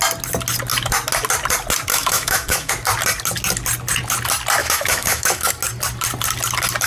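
Raw eggs being beaten by hand in a glass baking dish: a utensil clicks rapidly and evenly against the glass, about six strokes a second, stopping just before the end.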